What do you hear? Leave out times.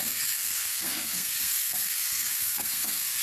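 Onions, curry leaves and green chillies sizzling in oil in a kadai while a perforated spatula stirs them, with sharp knocks and scrapes of the spatula against the pan.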